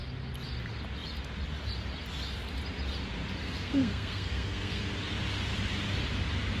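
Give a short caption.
Wind buffeting the microphone in a steady low rumble.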